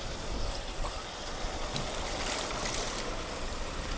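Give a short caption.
Wind and sea noise on a small open boat at sea: a steady rushing with an uneven low rumble.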